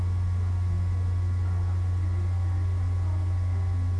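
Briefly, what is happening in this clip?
A steady low hum at an even level, with a few faint, steady high-pitched tones above it.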